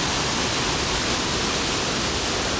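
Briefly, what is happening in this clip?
Steady, even rush of water from a rocky mountain stream flowing over stones.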